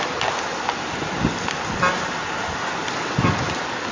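A faint, low ship's horn sounding over steady outdoor background noise, with a few short clicks.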